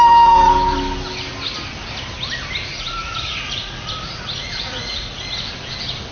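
A held flute note fades out in the first second, leaving faint outdoor ambience with small birds chirping now and then.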